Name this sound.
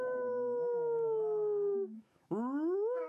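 dog howl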